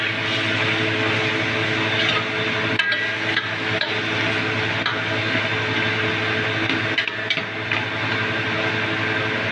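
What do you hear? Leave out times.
Chopped raw goat head meat sizzling as it goes into a hot aluminium pot of sautéing garlic, onion and ginger.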